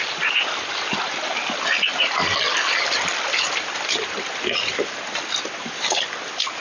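Steady rain falling on a muddy, flooded farmyard, with close drips and splashes into puddles and water barrels. A pig grunts now and then.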